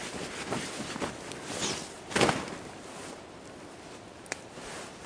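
Fabric rustling and brushing as a blanket is spread out and smoothed over a tarp groundsheet, with one louder swish about two and a half seconds in and a few light clicks near the end.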